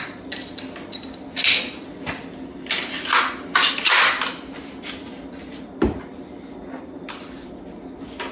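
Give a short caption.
Scattered clicks, knocks and short rustling bursts of hand tools and wood trim pieces being handled on a countertop.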